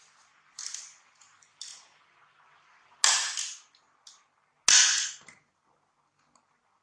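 Hand patting a diapered baby monkey's back and bottom: a few sharp pats, the two loudest about three and a half and five seconds in, each followed by a short rustle.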